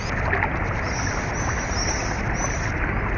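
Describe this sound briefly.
Muddy floodwater rushing steadily over flooded grassland, an even wash of noise.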